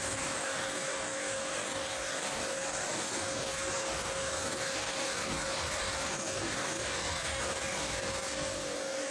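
Pressure washer spraying water onto a car: a steady hiss of spray over the machine's even motor hum, starting suddenly just after a sharp click.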